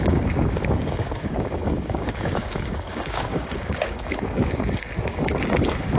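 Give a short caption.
Wind buffeting the microphone of a bike-mounted phone, over bicycle tyres rolling on a gravel path with many small ticks and rattles.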